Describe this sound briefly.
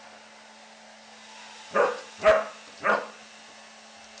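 Handheld hair dryer blowing steadily while a Siberian husky barks at it.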